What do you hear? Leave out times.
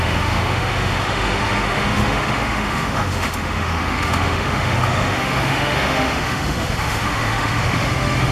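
An intercity coach's diesel engine pulling away and driving past, its engine note rising and falling as it goes, over general road noise.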